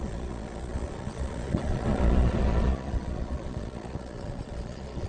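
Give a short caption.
Tugboat's diesel engine running steadily with a low hum.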